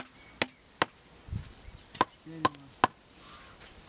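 A wooden stick pounding the top of a bamboo stake to drive it into the soil: two sets of three sharp wooden knocks, about half a second apart.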